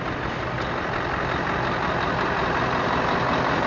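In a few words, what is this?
truck engine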